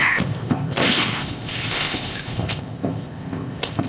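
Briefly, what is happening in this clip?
Coarse gravel swept by hand into a plastic bucket, a grainy rushing hiss.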